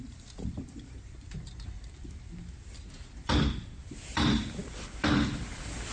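Three sharp raps of a wooden gavel, evenly spaced a little under a second apart: the presiding officer's signal calling the assembly to order before the prayer.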